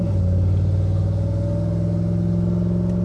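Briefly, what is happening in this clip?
Chevrolet pickup truck's engine pulling under acceleration, heard from inside the cab.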